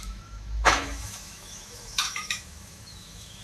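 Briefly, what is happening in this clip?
Flat steel spatula scraping and tapping on a tawa in scattered short strokes as oil is spread over a chapati roasting on it.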